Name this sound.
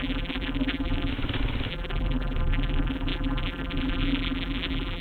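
motorcycle engine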